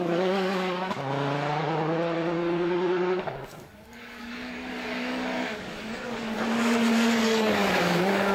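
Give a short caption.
Rally cars passing one after another at full speed on a gravel stage, among them a Mitsubishi Lancer WRC and a Citroën Xsara WRC. Engines rev hard, the pitch climbing and dropping with each gear change, with tyres sliding on the loose gravel.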